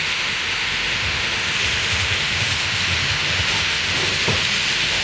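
Model trains running on a layout's track: a steady rolling hiss with a low rumble of wheels and motors, and one faint knock near the end.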